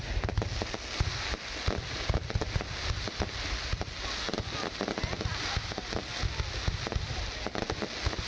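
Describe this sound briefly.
Aerial fireworks going off in a continuous barrage: many shells bursting at once, with dense crackling and bangs and no pause between them.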